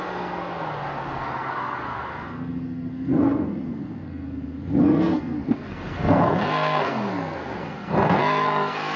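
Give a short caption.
Mercedes-Benz SLS AMG's 6.2-litre V8 revved in a series of short blips, each rising and falling in pitch.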